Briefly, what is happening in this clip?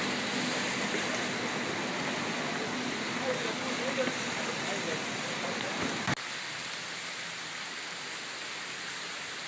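Steady rain falling on wet pavement, an even hiss.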